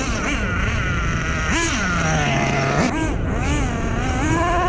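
Kyosho USA-1 Nitro RC monster truck's glow-fuel engine revving up and down as it is driven; about two seconds in the pitch drops and holds low for a second, then climbs steadily near the end.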